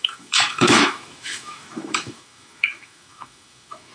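Acrylic stamp block and inked photopolymer stamp handled at the desk: a few light clicks and taps, the loudest about a second in, then fainter ones.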